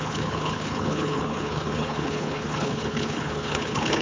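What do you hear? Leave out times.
Kubota RTV 1140 CPX utility vehicle's three-cylinder diesel engine running steadily as the machine drives on rubber tracks through snow.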